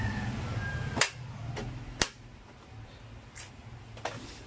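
A handful of sharp clicks and knocks from a plastic socket set case being handled. The two loudest come about a second apart early on, followed by fainter ones.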